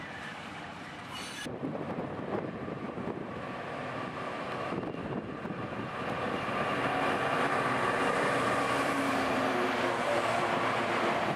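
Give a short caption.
Freightliner Heavy Haul coal hopper wagons rolling past at close range, a steady rumble with the clatter of wheels over rail joints.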